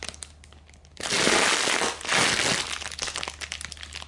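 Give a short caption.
Clear plastic bag crinkling as a squishy toy is squeezed and handled inside its packaging, in three louder bouts with quieter rustling between.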